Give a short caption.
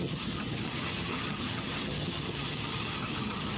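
Passenger coaches of a passing train rolling by close at hand: a steady rumble with the clatter of wheels over the rail joints and a squealing tone now and then.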